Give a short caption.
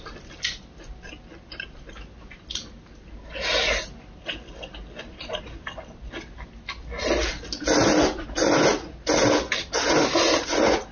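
Close-miked eating of spicy bibim noodles with whelk.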